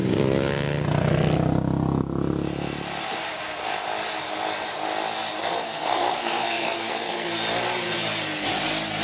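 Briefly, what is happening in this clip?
Dirt bike and ATV engines revving hard, their pitch climbing and dropping again and again as they accelerate and shift gears.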